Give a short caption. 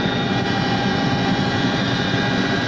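CH-47 Chinook helicopter in flight heard from inside the cabin with the rear open: the twin turbine engines, rotors and transmissions make a constant loud din with a steady high whine over it.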